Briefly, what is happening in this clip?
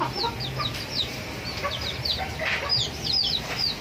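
Chickens clucking faintly.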